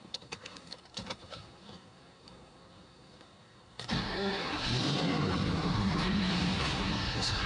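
Mercedes-Benz W140 600SEL's V12 engine being cold-started. After a few faint clicks, the starter cranks briefly about three and a half seconds in and the engine catches about a second later, then runs at a steady idle with a short rise in revs near the end.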